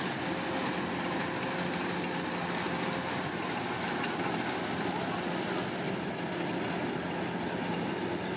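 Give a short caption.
Kubota DC-105X rice combine harvester running steadily under load while cutting and threshing: a diesel engine hum under the constant rattle and whir of the cutter and threshing drum.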